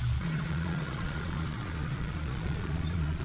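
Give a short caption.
Chevrolet 5.3-litre V8 swapped into a Nissan D21 pickup, idling steadily just after being started following an engine-bay wash.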